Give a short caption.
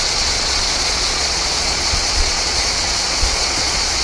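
Steady, high-pitched insect trilling, as of crickets.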